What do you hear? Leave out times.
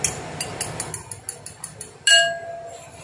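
Metal fork beating an egg in a ceramic bowl, clicking rapidly against the sides.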